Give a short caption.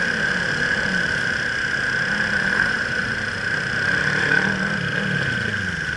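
Motorcycle riding along the road, with wind rush and a steady high whine.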